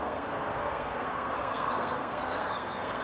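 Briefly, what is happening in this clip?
Countryside ambience: a steady distant rushing.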